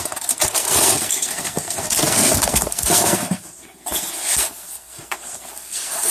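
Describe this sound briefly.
Handling noise.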